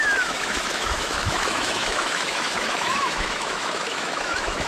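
Steady rush of running water from a hillside spring running full after days of rain, with a short falling whistle at the start and a fainter one about three seconds in.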